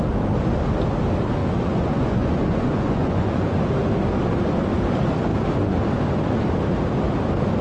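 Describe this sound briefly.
Mountain river rushing over rapids: a steady whitewater rush.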